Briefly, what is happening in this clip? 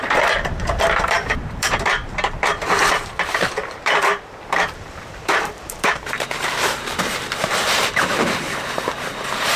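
Irregular clicks, knocks and rustling of a tent being pitched by hand.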